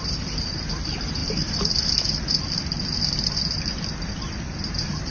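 Steady, high-pitched chorus of insects chirring, with a faint low rumble underneath.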